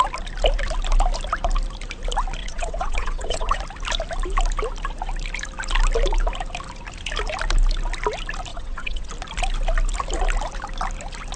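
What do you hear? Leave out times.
Running water pouring and trickling steadily: a dense, irregular splashing over a low rumble.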